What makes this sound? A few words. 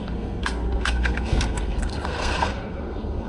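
e-scooter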